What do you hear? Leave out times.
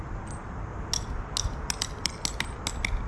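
Hammer striking a metal ground stake to anchor an inflatable water slide.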